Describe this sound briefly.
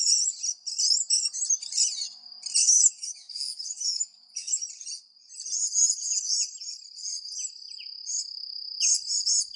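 Purple-crowned lorikeets calling.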